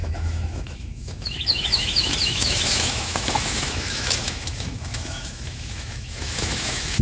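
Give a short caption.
Footsteps and leafy branches brushing against the phone as it is pushed through a bush.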